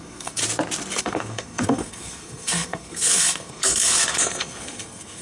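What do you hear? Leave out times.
Blue leather lace being pulled through the lace holes at the fingertips of a leather baseball glove: scratchy, rasping swishes of lace drawn against leather, with small clicks and rustles from handling the glove and the lacing needle.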